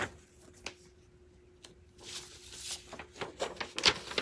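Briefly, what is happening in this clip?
Sheets of drawing paper being handled and shuffled: intermittent rustling with a few sharp clicks and knocks.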